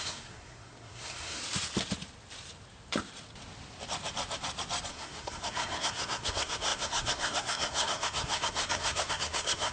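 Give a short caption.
Dry wooden sticks knocking and clattering as they are handled and tossed onto a pile.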